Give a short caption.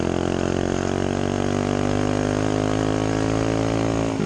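Cammed Stage 3 Predator 212 single-cylinder engine on a Coleman CT100U mini bike, under way. It runs steadily.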